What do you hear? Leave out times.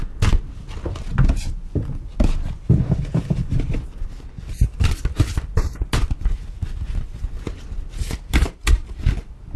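A deck of oracle cards being shuffled and handled by hand, with irregular quick flicks and taps.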